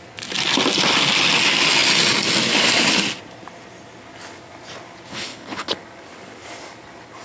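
Loud crunching rustle of cloth handled right against the phone's microphone, lasting about three seconds, as a towel is tucked under the dog's head; after it, only a few faint clicks and rustles.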